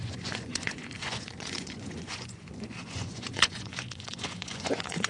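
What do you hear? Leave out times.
A soy-sauce-marinated raw blue crab (ganjang gejang) being squeezed and broken apart by gloved hands to press the meat out: many small irregular cracks and crackles of thin shell.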